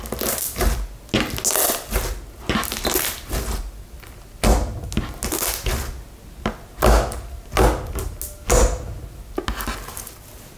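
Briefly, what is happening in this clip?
Hands poking and kneading a lump of silvery grey slime.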